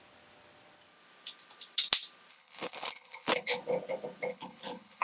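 Metal lathe change gears clinking and knocking against each other and the gear train as they are handled and fitted: a few light clicks and one sharp knock about one and a half seconds in, then a quick run of ringing clinks.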